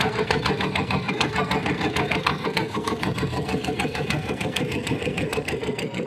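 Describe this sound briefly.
Small fishing boat's engine running steadily with a rapid, even chugging.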